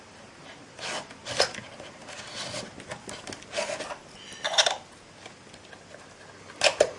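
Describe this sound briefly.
Knife blade and small screwdrivers scraping and clicking against the plastic case of an Iomega external hard drive as it is pried apart along its side seam. The clicks and scrapes are irregular and come in short clusters.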